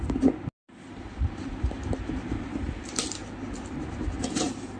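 A cardboard shipping box being handled and its packing tape scraped and slit with a box cutter: low rustling and scraping, with two sharper scrapes, one about three seconds in and one near the end.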